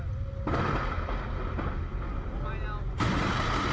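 Close thunder from nearby lightning strikes: a sudden crack about a second in, then a louder, sharper one about three seconds in, over the steady noise of wind and heavy rain.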